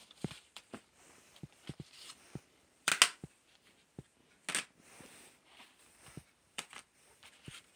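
Plastic CD jewel cases being handled and shifted against each other, giving scattered small clicks and clacks. There are two louder clacks, a little before three seconds in and about four and a half seconds in.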